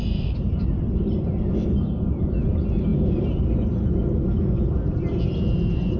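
Outdoor lake ambience: a steady low rumble, with two short high-pitched buzzes, one right at the start and one about five seconds in.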